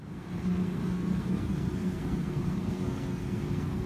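Small outboard motor driving an inflatable dinghy, running steadily with a constant low hum; it fades in just after the start.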